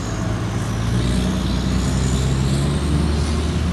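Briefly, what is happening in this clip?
Ambulance engine running low.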